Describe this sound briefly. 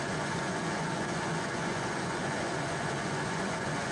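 FQ-A slitter-rewinder running at a steady speed, slitting plastic film and winding it onto rewind rolls: an even machine hum with a low drone and several fixed tones above it.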